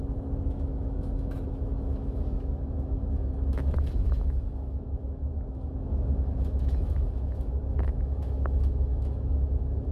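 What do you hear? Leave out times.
Steady low engine and road rumble with a constant hum, heard from inside a bus cruising on a highway, with a few faint light rattles.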